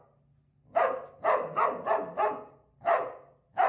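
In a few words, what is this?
dog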